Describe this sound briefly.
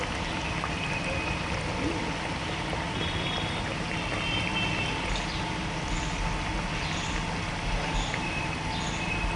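Sabudana vadas deep-frying in hot oil in a metal kadhai: a steady sizzling and bubbling.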